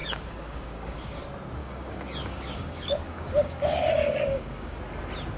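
A dove cooing: two short low notes a little past the middle, then a longer held coo, the loudest sound here. Small birds chirp with quick, high, falling notes at the start, around the middle and near the end.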